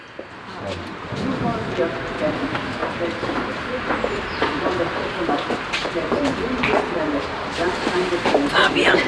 monheim, franz böhm str, st gereon, eingang + orgel
morgens vor einer trauung, versammeln der gemeinde, anspielen der orgel, ein kind
soundmap nrw:
social ambiences, topographic field recordings